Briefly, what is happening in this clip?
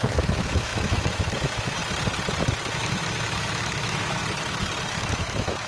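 International DT466 turbo-diesel engine idling steadily.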